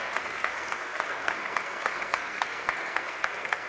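Audience applauding: many hands clapping steadily, starting to fade near the end.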